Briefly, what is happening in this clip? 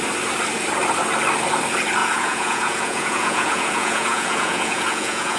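CNC plasma cutter's torch arc hissing steadily as it cuts through steel plate, over a steady machine hum.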